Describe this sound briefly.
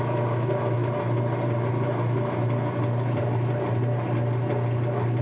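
Whirlpool Direct Drive top-loading washer draining: its motor and drain pump run with a steady hum as the water is pumped out of the tub.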